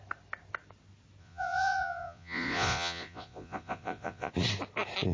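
Senegal parrot making attention-seeking noises: a short, slightly arched whine about one and a half seconds in, then a breathy sigh, then a fast run of clicks toward the end.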